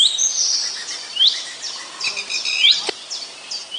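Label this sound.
lapwing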